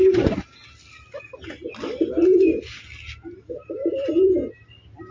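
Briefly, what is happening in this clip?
Domestic pigeons cooing over and over, low gurgling coos in quick succession.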